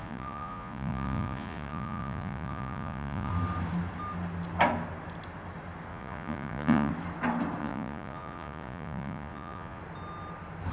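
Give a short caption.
Ford F-250 Super Duty dump truck engine running while the truck maneuvers.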